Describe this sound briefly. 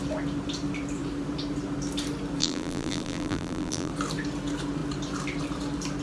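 Close-up eating sounds: scattered small wet clicks of chewing and lip smacks, over a steady low hum.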